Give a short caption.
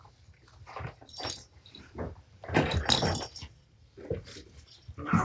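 Kittens scrabbling and tussling in a corrugated-cardboard scratcher bowl: irregular scratches, rustles and soft knocks.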